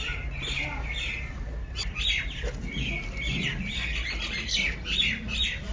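Small birds chirping in many quick, short notes, busier from about one and a half seconds in.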